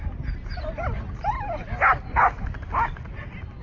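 A dog giving a few short rising-and-falling yips, then three sharp barks about two to three seconds in, the second and third closely spaced and the last a moment later.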